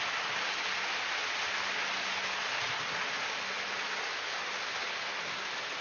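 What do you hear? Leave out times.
Märklin HO model trains rolling on metal track: a steady rushing rumble of wheels on rails with an on-and-off low motor hum.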